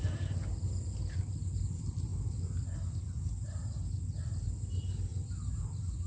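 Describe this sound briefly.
Rural outdoor ambience: a steady high insect drone with faint, scattered bird chirps over a low wind rumble on the microphone.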